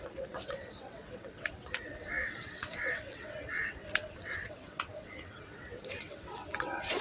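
House crows feeding on grain on concrete: sharp taps of beaks pecking the floor, with scattered soft bird calls and four short calls in a row around the middle. Near the end comes a louder rough burst.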